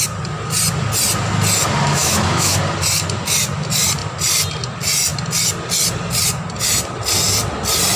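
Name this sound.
spray can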